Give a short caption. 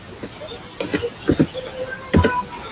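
Typing on a keyboard: a dozen or so key clicks at an uneven pace, with short pauses between groups.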